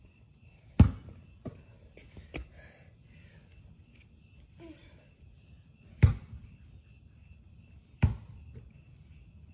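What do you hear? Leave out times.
A basketball bouncing on a concrete driveway, single sharp bounces at irregular intervals.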